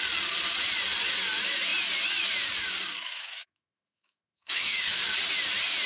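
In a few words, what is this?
electric drill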